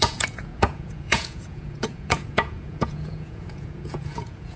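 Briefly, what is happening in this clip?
Machete blade chopping into a green bamboo pole: irregular sharp, woody knocks, a few of them much harder than the rest.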